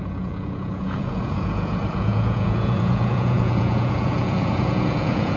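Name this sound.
truck engine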